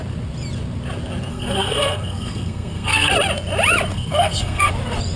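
Birds calling in warbling, rising-and-falling notes, busiest in the second half, over a steady low rumble.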